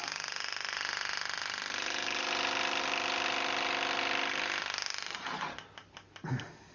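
Super EZ pulse graver's handpiece buzzing steadily as its piston rapidly hammers the graver into a brass plate, with the stroke set very light. It stops about four and a half seconds in, followed by a few light clicks.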